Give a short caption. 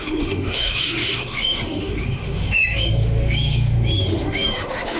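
Month-old parrot chicks calling: rapid stuttering chatter and scattered short squawks, with rustling and flapping as they move about.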